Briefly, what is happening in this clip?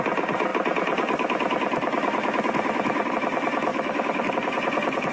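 Astron Aerospace Omega 1 pistonless rotary engine prototype idling, a steady, fast, even pulsing beat.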